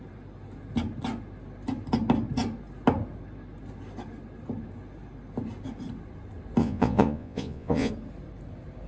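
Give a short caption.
Kitchen knife tapping and scraping against a cutting board while red clam meat is cut open and sliced.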